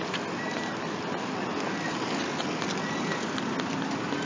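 Steady city traffic noise from the surrounding avenues, with short, faint high chirps repeating about once a second.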